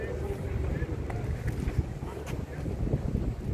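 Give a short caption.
Wind buffeting the phone's microphone: a steady, uneven low rumble, with faint voices of people nearby.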